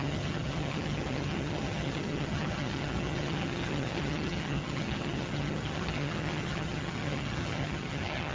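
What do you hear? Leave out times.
Steady rush of rain and wet-road tyre noise heard from inside a moving truck's cab.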